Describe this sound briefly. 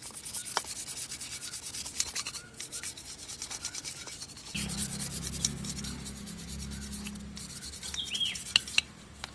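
Abrasive rubbing and scraping on a part of an old two-stroke engine under restoration.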